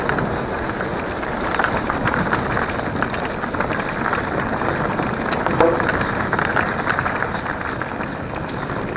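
Mountain bike riding over a dirt forest trail, heard from the handlebars: a steady rush of tyre noise with the bike rattling and clicking over bumps, roots and stones, and a sharper knock about five and a half seconds in.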